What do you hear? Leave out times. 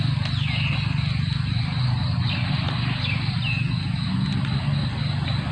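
Outdoor insect drone, a steady high tone, with a bird giving short falling chirps several times. A steady low hum runs underneath, and there is an occasional faint crackle of dry leaves being handled.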